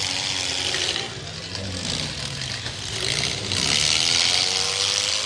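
Several small demolition derby cars' engines running and revving together, pitch rising and falling as they accelerate across the dirt, with a few rising revs in the second half.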